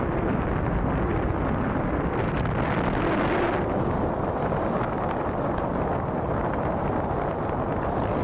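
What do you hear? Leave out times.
Wind buffeting the microphone of a camera held up on a moving motorcycle.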